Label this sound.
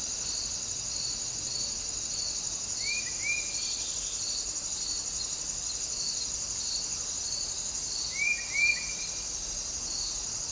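bird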